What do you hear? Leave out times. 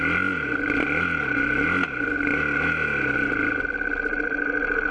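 Engine of an off-road trail vehicle running under load, its pitch rising and falling again and again as the throttle is worked over the trail, with a steady high whine over it.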